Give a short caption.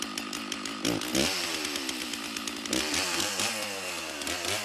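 Stihl MS660 two-stroke chainsaw being started from cold.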